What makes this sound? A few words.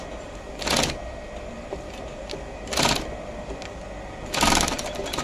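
sewing machine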